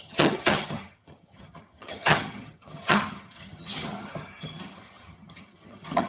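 Cardboard shipping box opened by hand: packing tape torn off and the flaps pulled back, making a series of about six short, sharp rips and cardboard scrapes.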